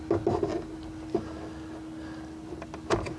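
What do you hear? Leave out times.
Plastic side-view mirror base and its gasket clicking, knocking and rubbing against the door of a 1994 Ford F-150 as the mirror is worked into its mounting hole.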